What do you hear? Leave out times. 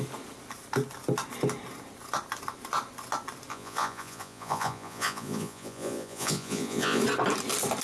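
Small Phillips screwdriver working the screws of a toy night-vision goggles' plastic battery box: irregular clicks, taps and scrapes of metal on hard plastic as the box is handled and turned.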